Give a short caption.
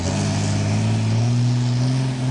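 John Deere farm tractor engine pulling a tractor-pull sled at full throttle.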